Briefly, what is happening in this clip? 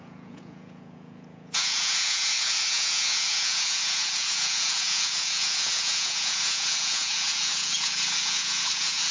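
Compressed-air blowgun blasting dust out of a concrete saw's paper air filter.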